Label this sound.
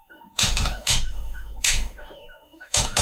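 computer keyboard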